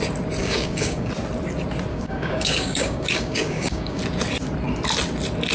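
Close-up eating sounds: a man biting into and chewing salted egg shrimp, with irregular sharp wet mouth clicks that cluster about four and a half seconds in.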